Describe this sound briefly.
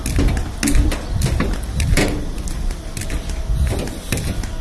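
Wind rumbling on a phone microphone, with irregular light clicks and knocks of footsteps as someone walks along a railway bridge walkway.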